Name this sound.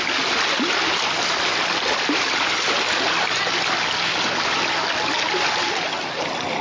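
waves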